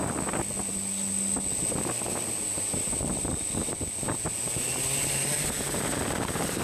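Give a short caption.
Z700 drone's electric motors and propellers running, with a steady high whine and a hum that shifts in pitch as the drone flies.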